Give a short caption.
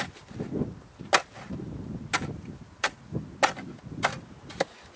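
A metal bar chopping at ice and frozen snow.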